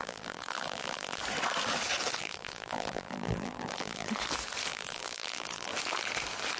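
Rustling and crinkling of a new camera's soft white protective wrap and its cardboard box as the wrapped camera is lifted out and handled, with scattered clicks and a knock about three seconds in.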